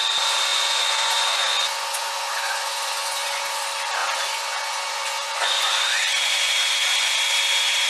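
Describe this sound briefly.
Metal lathe running with its chuck spinning while a turning tool cuts a metal part: a steady hiss with a few held whining tones.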